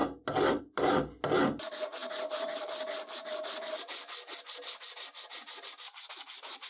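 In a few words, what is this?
file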